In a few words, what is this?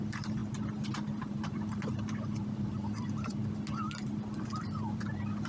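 scissors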